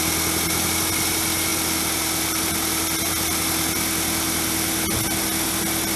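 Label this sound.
car engine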